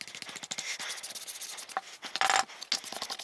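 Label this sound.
glue brush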